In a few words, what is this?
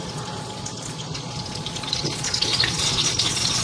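frying food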